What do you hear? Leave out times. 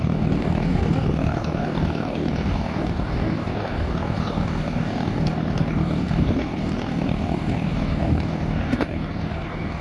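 An engine idling steadily.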